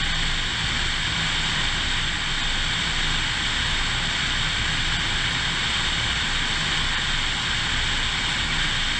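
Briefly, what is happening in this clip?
Single-engine Cessna in steady flight: the piston engine and propeller drone evenly under a constant rush of wind over a camera mounted on the outside of the fuselage.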